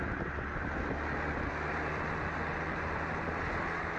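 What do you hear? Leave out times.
Renault Mégane RS 250 Cup's turbocharged four-cylinder engine driven hard on track, its note rising and falling in steps through the gears, over a heavy rush of wind and road noise.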